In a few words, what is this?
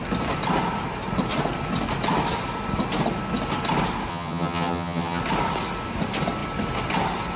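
packaging machine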